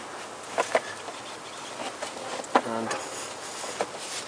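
Pliers clicking on a plastic engine oil filler cap as it is gripped and twisted loose, a few sharp clicks over a steady hiss.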